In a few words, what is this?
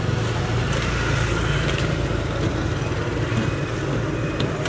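vehicle engine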